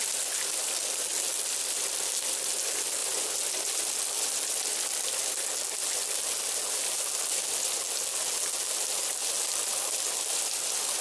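Old-film crackle and hiss: a steady high hiss peppered with small scattered clicks and pops, like a worn film reel or record.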